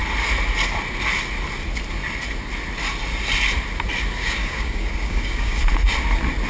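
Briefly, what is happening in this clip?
Muffled rumbling and scraping as a body-mounted camera and the climber's gear rub against sandstone walls while squeezing through a tight slot canyon.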